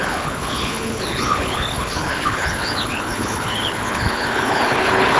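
Small birds chirping repeatedly in short rising and falling calls, over a steady background of rail-yard noise. Near the end, the rumble of a train grows louder.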